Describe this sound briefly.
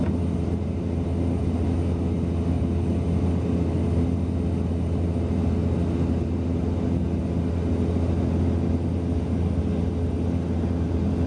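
Propeller airplane in cruise, heard from inside the cabin: a steady engine drone with a strong low hum and a few steady tones above it, unchanging throughout.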